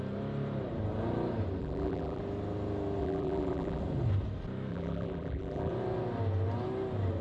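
Turbocharged Scion FR-S's 2.0-litre flat-four engine held at high revs while the new clutch is slipped out to break it in. The engine pitch wavers up and down, dips sharply about four and a half seconds in, then climbs again.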